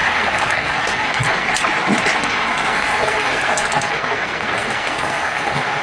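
Hot oil in a large deep-frying cauldron crackling and sizzling steadily, with a few short light clicks of steel tongs against the wire draining rack as whole fried chickens are lifted out.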